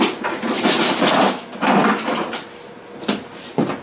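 Irregular rustling and knocking of small objects being handled on a workbench: a handful of short bursts, the loudest about one to two seconds in.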